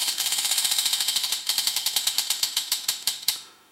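Spinning prize wheel, its pointer flapper clicking over the pegs at the rim: a fast run of ticks that slows steadily as the wheel coasts down, stopping just before the end.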